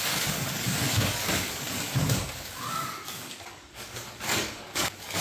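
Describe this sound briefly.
Plastic bags rustling and crinkling as frozen food packages are handled in an upright freezer and a bag of frozen fish is pulled open, with short handling knocks now and then.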